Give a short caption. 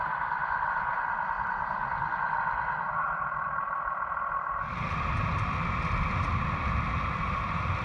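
Electric hydraulic pump of a radio-controlled Kubota mini excavator model whining steadily while the arm and bucket dig and lift soil.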